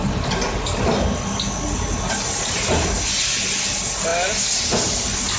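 SPU 20 CNC lathe running with a steady low hum; about two seconds in, a loud, even spraying hiss starts inside the machine and holds steady.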